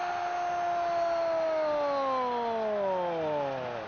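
Brazilian TV football commentator's long drawn-out goal cry, "goool": one held shout, steady at first, then sliding down in pitch until it runs out near the end.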